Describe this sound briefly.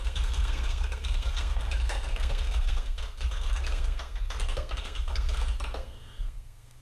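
Fast typing on a computer keyboard.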